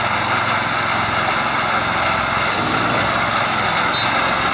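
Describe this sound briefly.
Engine of a small aquatic weed harvester boat running steadily at constant speed.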